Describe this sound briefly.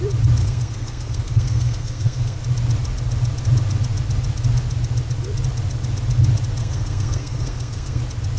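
Barn owl shifting about in its nest box.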